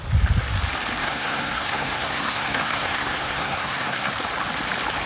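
Garden fountain jets splashing steadily into its basin.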